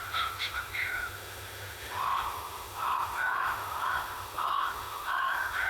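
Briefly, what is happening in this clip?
Common ravens calling.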